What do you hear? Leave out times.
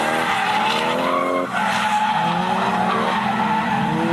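Car drifting in circles: a continuous wavering tyre squeal, with the engine revving up again and again underneath as the driver keeps the rear wheels spinning.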